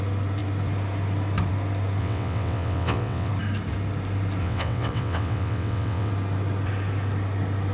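Wrench working a hydraulic line fitting tight on a tractor's rear remote valve block: about half a dozen short, sharp metallic clicks and taps, scattered, over a steady low hum.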